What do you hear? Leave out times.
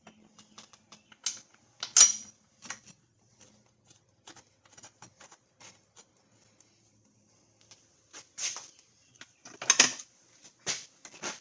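Scattered metal clinks and knocks as a brake caliper and hand tools are handled and fitted back onto a car's front wheel hub.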